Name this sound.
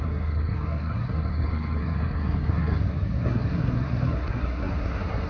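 diesel locomotive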